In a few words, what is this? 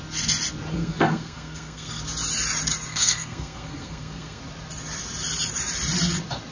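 marker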